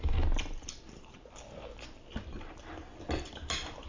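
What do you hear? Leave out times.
Tableware clatter of a meal: metal chopsticks and spoons clicking and tapping against ceramic bowls and plates in scattered strokes.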